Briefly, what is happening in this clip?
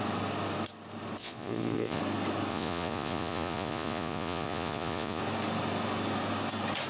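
Sharp metal clinks and knocks as an ER40 collet chuck and collet holding a threaded steel rod are handled and fitted onto a metal lathe's spindle nose, a few scattered clinks over a steady machine hum.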